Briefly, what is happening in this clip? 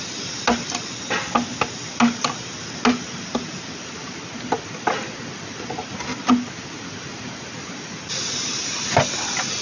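Machete chopping into a green bamboo tube.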